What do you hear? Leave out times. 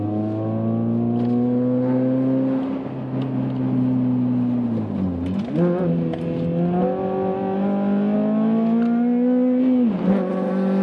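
Honda Civic Type R FN2's 2.0-litre four-cylinder with a Martelius aftermarket exhaust, heard from inside the cabin, accelerating through the gears.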